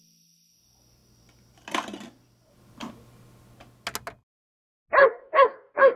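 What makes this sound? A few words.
dog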